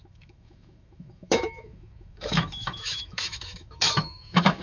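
Metal spoon stirring soup in a stainless steel pot, clinking and scraping against the pot's side. One clink about a second in, then a run of clinks and scrapes from about halfway on, ending in a sharp click.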